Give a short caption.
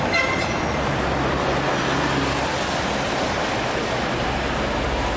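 Street traffic with double-decker trams and a double-decker bus running past: a steady rumble and road noise.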